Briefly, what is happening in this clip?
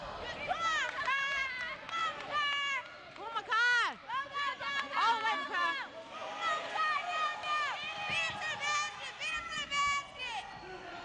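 Basketball sneakers squeaking on a gym floor during play: a dense run of short, arching high-pitched squeals as the players start, stop and cut.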